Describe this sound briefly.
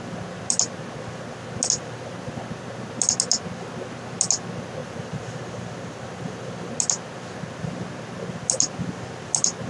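Computer mouse button clicks: about ten sharp clicks at irregular intervals, several heard as a quick pair of press and release, over a faint steady low hum.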